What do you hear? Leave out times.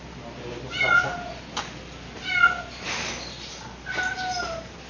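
Domestic cats meowing.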